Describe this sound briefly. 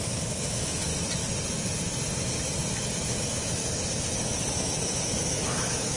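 Pressurized liquid-fuel camp stove burner running steadily at full flame, a constant rushing noise. Its generator coil has heated up, so it is burning hot and clean.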